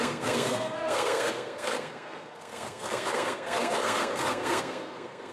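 Monster truck engine revving in short, sharp throttle blips, a few a second, with brief lulls about two seconds in and again near the end.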